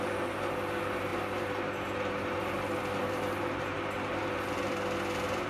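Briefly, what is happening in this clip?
Benchtop drill press motor running with a steady hum and a high tone, its bit drilling out a stripped M4 thread hole in an aluminium Dellorto carburetor body to make room for a Heli-Coil insert.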